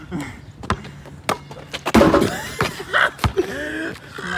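A basketball bouncing on outdoor asphalt, a sharp thud roughly every second, with one louder slam a little past two seconds in.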